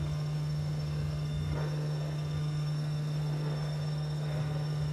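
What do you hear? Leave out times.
Steady low electrical hum with an even hiss behind it, and a few faint soft noises that come and go; no clear animal sound stands out.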